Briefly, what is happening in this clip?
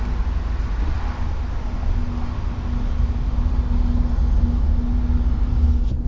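In-cabin sound of a Honda CR-V Turbo pulling away and driving: a low engine and road rumble.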